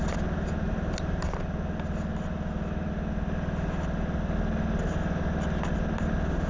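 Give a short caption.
Steady low hum of an EN57 electric multiple unit standing at the platform, with a few sharp clicks scattered through.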